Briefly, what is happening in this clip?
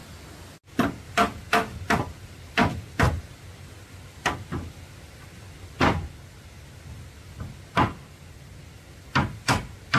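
Hammer blows on wood.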